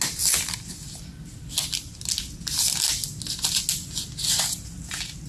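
Paper wrapper of a sterile cotton-tipped swab being torn and peeled open by gloved hands, an irregular run of crinkling rustles.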